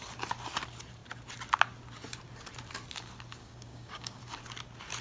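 Paper and card pages of a thick handmade junk journal being turned and handled: faint rustling with scattered light clicks and taps.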